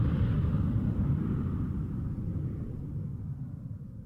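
Jet engine roar, a low rumbling noise fading away steadily.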